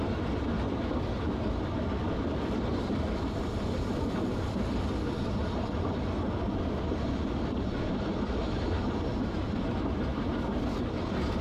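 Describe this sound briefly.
Manx Electric Railway vintage electric tramcar running along its narrow-gauge line, heard from aboard as a steady noise of wheels on rail.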